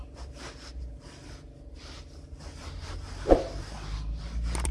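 Microfiber cloth rubbing back and forth across a car's fabric headliner: repeated short swishes, with one louder thump about three and a half seconds in and two sharp clicks near the end.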